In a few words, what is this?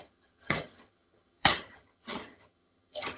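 footsteps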